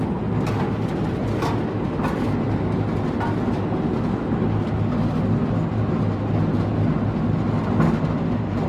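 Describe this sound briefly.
Straw briquette machine running as it presses straw into briquettes: a steady, loud mechanical drone with a low hum of several tones. Occasional sharp knocks and clanks come through.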